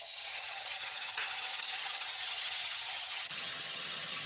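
Rinsed omena (dagaa), small fish, sizzling in hot oil in a metal frying pan as they are shallow fried: a steady frying hiss that starts suddenly as the fish go in. A wooden spoon stirs them.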